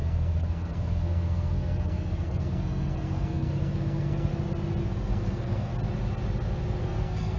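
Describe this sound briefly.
Volvo B7RLE bus's six-cylinder diesel and ZF automatic gearbox, heard from inside the cabin, pulling under acceleration with a slowly rising whine.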